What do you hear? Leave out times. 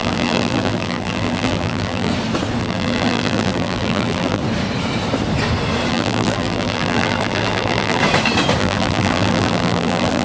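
Long intermodal freight train of double-stack container cars and trailer flatcars rolling past at close range: a steady rumble of wheels and cars, with the clatter of wheels over rail joints.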